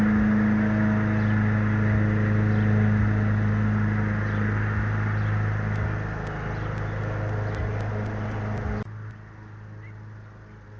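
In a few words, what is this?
machine hum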